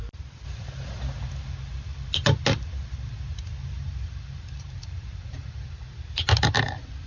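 Small sharp metallic clicks from handling a glass cartridge fuse and pliers: three clicks about two seconds in, then a quick run of clicks near the end as the pliers grip the fuse's metal end cap.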